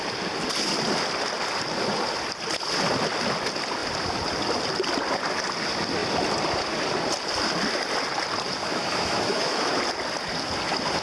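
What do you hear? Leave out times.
Steady rushing of a waterfall.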